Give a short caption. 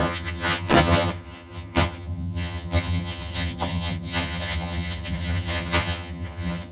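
Plastic and bubble mailer envelopes crinkling and rustling as they are handled.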